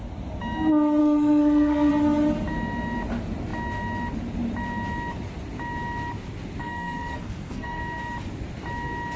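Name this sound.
freight train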